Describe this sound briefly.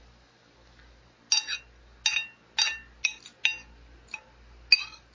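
A metal spoon clinking and scraping against a dish while someone eats.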